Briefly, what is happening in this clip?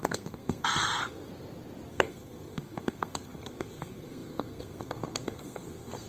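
Cockatiel's claws clicking and tapping as it steps about on a plastic sofa cover.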